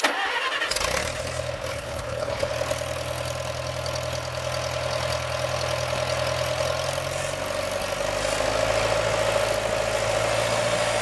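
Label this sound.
tractor engine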